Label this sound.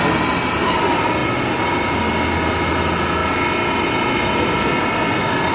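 CNC lathe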